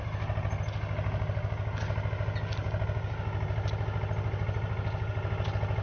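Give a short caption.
Tractor engine running steadily while driving a boom sprayer across the field, a continuous low drone that grows slightly louder as the tractor comes closer.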